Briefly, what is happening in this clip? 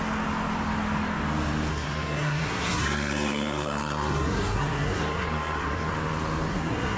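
Road traffic heard from a car driving through town: steady engine and tyre noise with other vehicles passing.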